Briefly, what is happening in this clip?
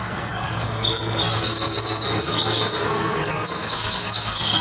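Small songbirds chirping and singing over steady outdoor background noise.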